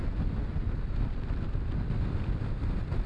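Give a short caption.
Heavy wind buffeting on the microphone of a Yamaha FZ25 motorcycle at highway speed. Beneath it, the single-cylinder engine with its stock exhaust runs steadily.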